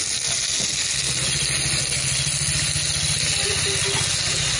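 Tiger prawns frying in hot oil, a steady, unbroken sizzle, over a steady low hum.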